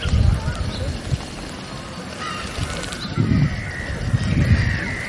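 Canada geese calling several times in the second half, over low gusting wind rumble on the microphone.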